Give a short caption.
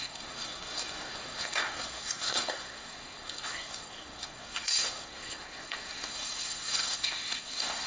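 Twine being pulled and knotted around a rope by hand, soft rustling handling noise broken by a few short, sharp clicks.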